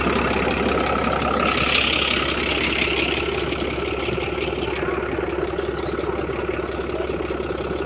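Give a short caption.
Engine of a 6x6 military truck running steadily close by.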